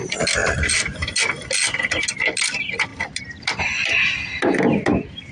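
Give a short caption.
Socket ratchet clicking in quick runs as bolts are worked loose on a small Briggs & Stratton engine.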